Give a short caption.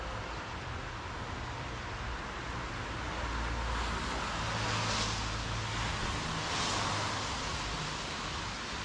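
Street traffic.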